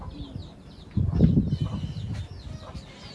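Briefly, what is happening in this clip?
Background bird calls: rows of short, quick chirps.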